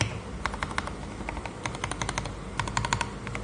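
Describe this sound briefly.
Typing on a Tester68 mechanical keyboard fitted with retooled Cherry MX Black linear switches lubed with Krytox 205g0, lubed stabilizers and XDA keycaps: runs of quick keystrokes.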